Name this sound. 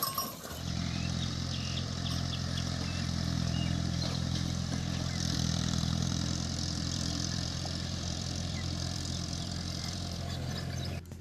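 engine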